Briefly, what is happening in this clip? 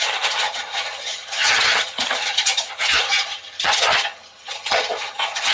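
Cables and hardware being handled inside a computer case: a busy run of clicks, knocks and rattles, with several sharper knocks spread through.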